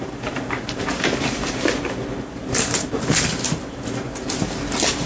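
Scattered rustles and light knocks of a taped cardboard box being picked up and handled, a little louder about three and five seconds in, over a faint steady low hum.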